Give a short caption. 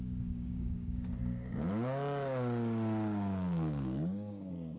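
M-Sport Ford Fiesta WRC rally car's 1.6-litre turbocharged four-cylinder engine.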